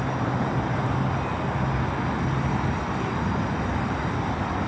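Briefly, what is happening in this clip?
Steady rushing outdoor noise with no distinct events, with a faint thin whine from the Parrot Anafi quadcopter's propellers as it hovers and turns on the spot.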